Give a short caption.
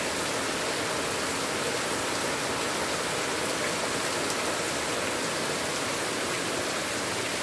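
Heavy rain pouring steadily, a dense even hiss.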